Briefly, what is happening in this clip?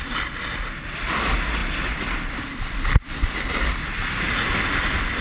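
Snowboard sliding down a groomed ski run, its edges scraping the snow in swells with each turn, with wind rushing over the GoPro's microphone and a few sharp knocks.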